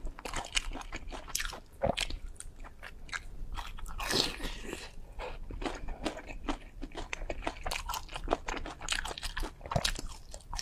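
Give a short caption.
A person eating close to the microphone: repeated crunchy bites and wet chewing of a fried stuffed bun and wide noodles in chili broth, an irregular run of mouth sounds with no pauses.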